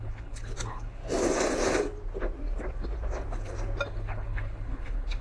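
A person slurping noodles from a broth, with one loud slurp lasting under a second about a second in, among wet chewing and mouth clicks over a steady low hum.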